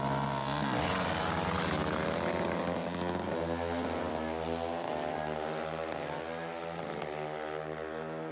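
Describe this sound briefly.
Two dirt bike engines revving at a drag-race start line.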